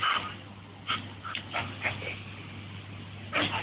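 A dog gives one short bark just after the start, then only faint scattered ticks and rustles as it runs on grass, with a small cluster of them near the end.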